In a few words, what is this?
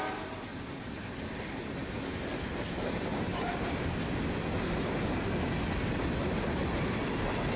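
freight train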